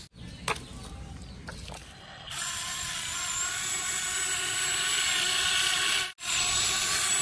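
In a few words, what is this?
toy excavator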